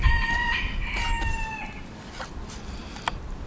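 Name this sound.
rooster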